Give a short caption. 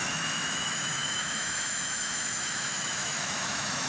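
Aircraft turbine engines running steadily and loudly. They have a high whine that rises and falls gently in pitch a few times.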